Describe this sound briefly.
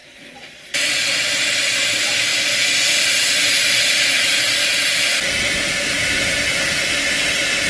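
Small steam tank locomotive No. 9 "Tallås" pulling away, its exhaust chuffs quickening and fading as it moves off. After a break comes a steady loud hiss of escaping steam from the standing locomotive.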